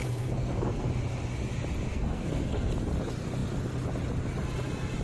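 Motorcycle engine running steadily while riding along a road, a constant hum over a low rumble, with wind rushing over the microphone.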